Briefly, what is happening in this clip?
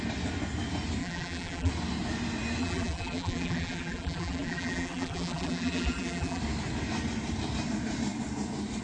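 Union Pacific intermodal freight train's cars rolling steadily past at about 30 mph, a continuous loud rumble of steel wheels on rail.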